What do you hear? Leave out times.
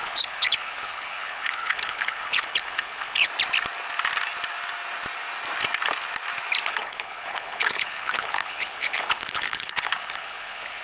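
Scratching, rubbing and clicking as a car headliner and its roof trim are worked into place by hand, with a few short squeaks.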